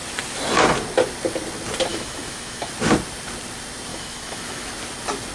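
A few light, irregular clicks and knocks over a low steady background, the loudest about half a second in and another about three seconds in.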